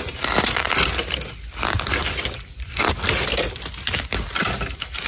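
A digging tool chopping and scraping into loose soil and dry bamboo-leaf litter around a wild bamboo shoot. The blows come as an irregular series of sharp chops, with soil and debris crackling between them.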